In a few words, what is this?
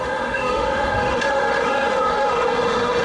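RC truck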